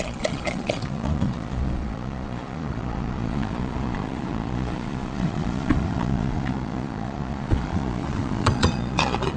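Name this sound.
pouring water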